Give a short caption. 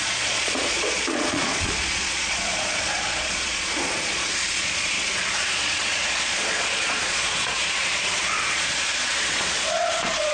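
Diced raw chicken sizzling in a hot frying pan as it goes in.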